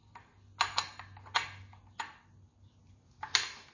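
A handful of sharp metallic clinks as a new steel crankshaft sprocket is worked onto the crankshaft nose, metal knocking against metal, the loudest near the end.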